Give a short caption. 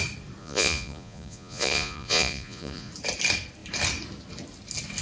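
Filleting knife cutting along a codling's backbone: faint, irregular clicks and light scrapes as the blade runs over the bones.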